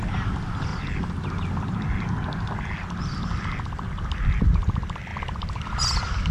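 Spinning or baitcasting fishing reel being cranked as a lure is retrieved, a fast even ticking that starts a little past the middle, over a steady low rumble. A single dull knock comes just before the reeling starts.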